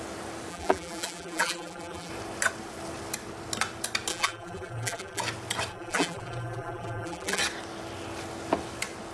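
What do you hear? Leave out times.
Pickled rau móp stems and garlic sizzling in a pan while a metal spatula stirs them.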